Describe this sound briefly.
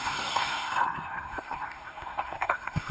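Scuba diving regulator breathing underwater.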